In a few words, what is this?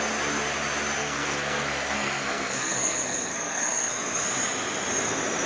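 drone propellers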